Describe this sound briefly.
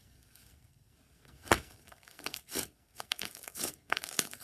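Slime being squeezed and stretched by hand, giving irregular sharp pops and crackly, sticky tearing sounds as air pockets burst, with a couple of short pauses.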